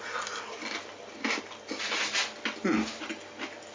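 A person chewing a mouthful of breaded fish cake, with faint crunches and wet mouth clicks and one brief louder mouth sound about three seconds in.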